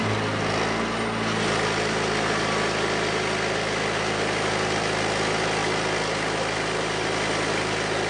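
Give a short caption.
Mighty Mite band sawmill running under load as its blade cuts the first slab off a yellow cedar log.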